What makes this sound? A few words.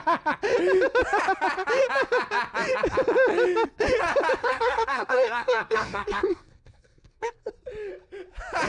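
laughter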